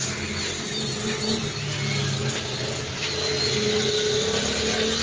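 A motor vehicle's engine running steadily, a hum with a few held low tones that grows a little louder in the second half.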